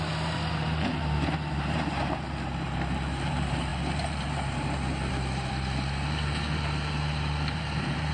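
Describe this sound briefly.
Bobcat 864 track skid steer's 73 hp diesel engine running steadily while the machine digs into a dirt pile and drives off, its engine note shifting up and down several times as it works.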